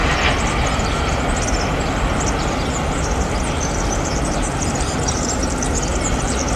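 Freight train's covered wagons rolling away over the track, a steady rumble slowly fading as the tail of the train recedes, with many short high chirps over it.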